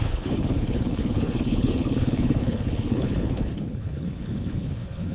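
Dirt bike engine running close to the bike-mounted camera, held on the throttle; about three and a half seconds in it eases off to slower, uneven low running.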